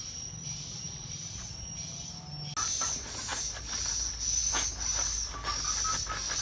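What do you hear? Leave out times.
Birds chirping, with roosters crowing now and then.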